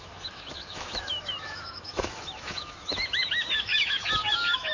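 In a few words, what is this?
bird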